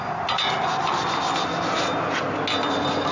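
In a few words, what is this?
wire brush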